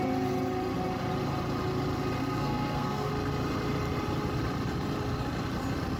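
Small motorcycle engine running steadily as the bike cruises at about 30 km/h, picking up speed slightly, under a steady rush of noise.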